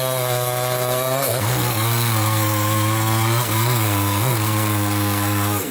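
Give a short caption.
Small New West two-stroke chainsaw at full throttle, cutting through the trunk of an old mahogany tree.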